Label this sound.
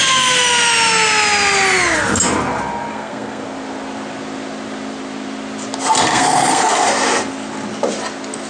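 table saw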